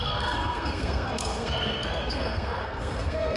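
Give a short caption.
Indoor volleyball play in a large gym: indistinct players' voices, short high sneaker squeaks on the hardwood court, and scattered thuds of the ball bouncing and being struck.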